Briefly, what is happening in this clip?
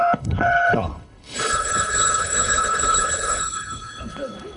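Four short two-tone keypad beeps as a telephone number is dialled.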